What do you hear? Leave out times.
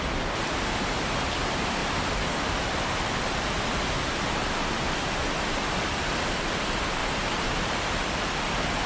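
Steady, even rushing of fast-flowing creek water.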